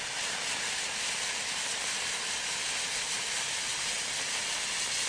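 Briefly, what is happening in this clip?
Category F1 firework fountain spraying sparks with a steady hiss.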